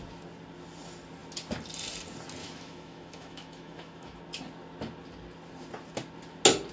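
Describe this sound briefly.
Sockets and hand tools clinking and clanking as they are handled and fitted at a car's wheel hub: irregular sharp metal knocks.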